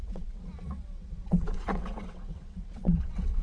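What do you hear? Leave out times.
Mercury 3.5 hp outboard running steadily on a moving kayak, with water splashing irregularly against the hull.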